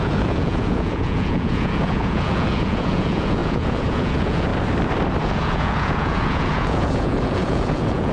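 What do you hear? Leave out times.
Motorcycle engine running steadily under way, a dense low rumble.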